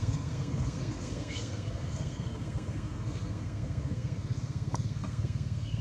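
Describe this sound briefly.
Steady low rumble of a running motor vehicle engine.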